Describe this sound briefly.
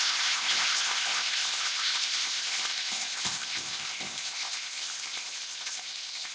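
Cut potato fries deep-frying in hot oil in a steel pan: a loud sizzle just after they go in, dying down steadily as the water cooks out of the potatoes.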